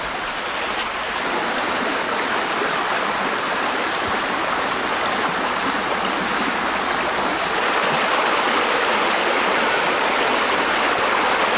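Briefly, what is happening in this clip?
Shallow stream rushing over rocks, a steady running-water hiss that steps louder and softer a few times.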